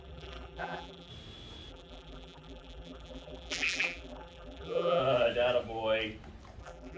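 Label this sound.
voice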